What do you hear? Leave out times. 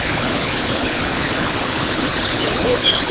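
Steady rushing background noise.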